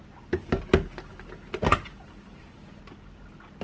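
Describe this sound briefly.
Kitchen utensils clinking and knocking against a pot and ceramic bowls as soup is stirred, ladled out and served.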